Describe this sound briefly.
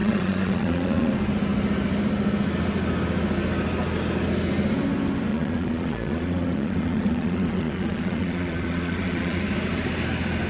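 Volvo EC700 excavator's diesel engine running steadily under working load, heard from inside the cab while the machine digs, swings and dumps.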